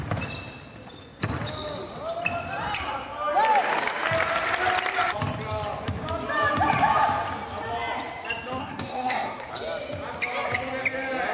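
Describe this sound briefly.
Basketball game sounds on a hardwood court: a ball dribbling, sneakers squeaking in short high squeals several times, and indistinct voices of players and bench calling out.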